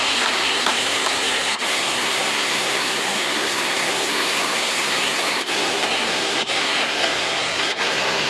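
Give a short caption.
Small creek cascades pouring over rock ledges.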